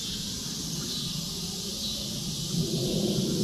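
Steady, high-pitched chorus of crickets buzzing from the surrounding woods, with an irregular low rumble on the microphone coming in about halfway.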